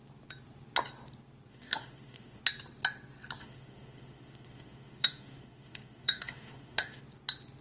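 Metal spoon stirring shredded chicken with mayonnaise in a bowl, knocking against the bowl's side in irregular sharp clinks, roughly one a second, over a faint low hum.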